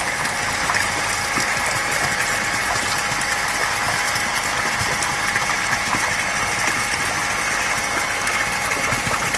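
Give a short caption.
Steady trickle of water running in a garden pond, with a faint even hum under it.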